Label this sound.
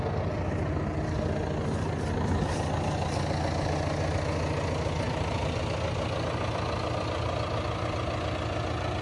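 tractor engine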